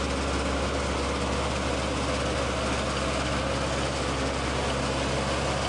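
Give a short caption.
The asphalt paver's Cummins four-cylinder turbo diesel runs steadily.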